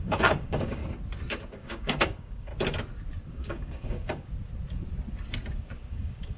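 Plastic and brass hose fittings clicking and scraping as a water hose is handled and threaded onto a Y-valve, in irregular knocks, over a steady low rumble.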